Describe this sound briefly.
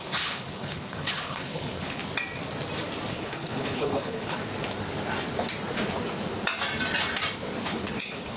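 Steady sizzling of food frying in a pan, with scattered sharp clicks scattered through it.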